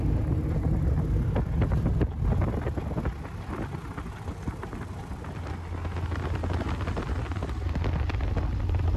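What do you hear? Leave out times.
Cessna O-1G Bird Dog's six-cylinder air-cooled Continental engine and propeller running steadily at low power, heard from inside the cockpit during a ground run on grass.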